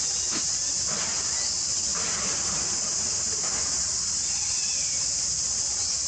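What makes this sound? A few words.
insects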